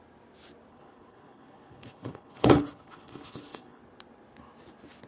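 Handling noise of a phone held close to its microphone: scattered rustles and taps, with one louder knock about two and a half seconds in.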